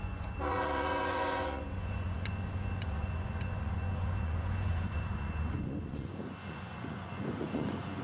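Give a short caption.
Canadian Pacific diesel freight locomotives rumbling steadily and sounding a multi-note air horn.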